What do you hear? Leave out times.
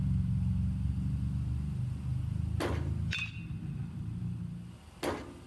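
Metal baseball bat hitting pitched balls in a batting cage.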